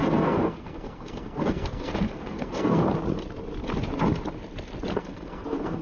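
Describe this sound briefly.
Mountain bike being ridden over a rough trail: the tyres and frame rattle and crackle continuously, with a low rumble of wind on the microphone.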